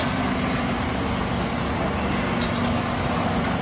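Fire engine's diesel engine running steadily at a low rumble, with a few faint ticks over it.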